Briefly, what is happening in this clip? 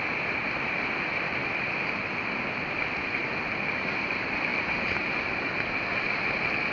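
Steady rushing of fast-flowing river water at a set of rapids.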